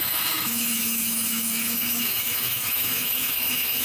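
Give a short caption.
Small high-speed rotary tool with a sanding drum grinding rust off the iron head of an antique hand adze: a steady high whine with a rasping scrape as the drum runs against the metal.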